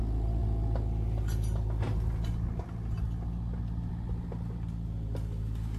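Kubota mini excavator's diesel engine running steadily while its arm works into a tree, with a few short sharp cracks and clicks.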